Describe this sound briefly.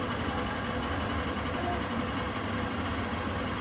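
Steady low mechanical rumble with hiss and a faint constant hum, unchanging in level throughout.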